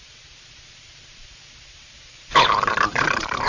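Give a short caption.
A faint hiss.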